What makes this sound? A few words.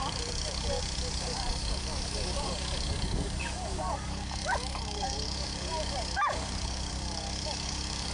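voices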